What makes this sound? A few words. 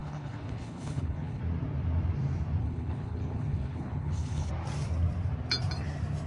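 spray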